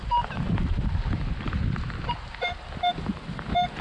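Minelab X-Terra Pro metal detector sounding short target beeps as its coil sweeps the ground: a couple of single higher beeps, then three lower, buzzier beeps near the end, over a low rumble of wind on the microphone.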